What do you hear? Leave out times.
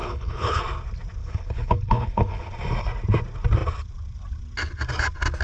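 Paddled boat moving across floodwater.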